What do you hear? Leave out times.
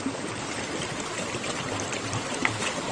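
Shallow rocky stream running over stones, a steady rush of water with a few faint clicks.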